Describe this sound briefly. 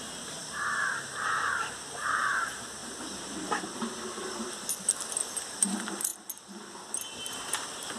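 Rottweiler puppy chewing and pulling at a wooden stick.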